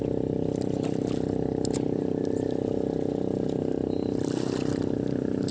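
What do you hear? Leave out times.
Seawater trickling and lapping against shoreline rocks over a steady low hum.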